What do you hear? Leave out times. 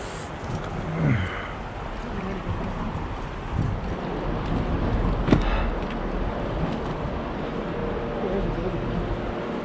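Steady rush of a shallow stream's current.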